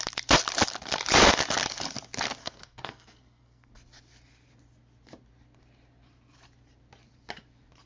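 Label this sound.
card pack wrapper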